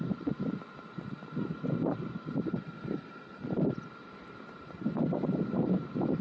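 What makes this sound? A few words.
wind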